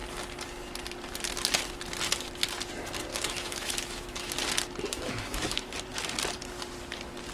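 Clear plastic bag crinkling and rustling in the hands as a packaged sports jersey is handled and pulled out, with irregular crackles throughout.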